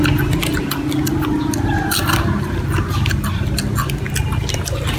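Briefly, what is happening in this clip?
Foil candy wrapper crinkling in the hands and a baby macaque crunching a crispy snack: scattered short clicks and crackles throughout.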